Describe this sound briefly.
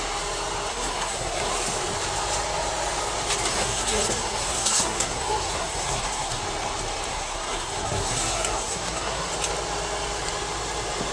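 Mercedes 4x4's engine and drivetrain running steadily under way, heard from inside the cab, with a low rumble and a steady hum. A few short knocks and rattles break in as it bumps along a rutted snowy dirt track.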